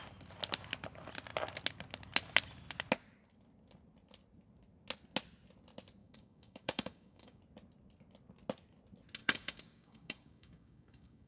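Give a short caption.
Wood campfire crackling, with sharp scattered pops.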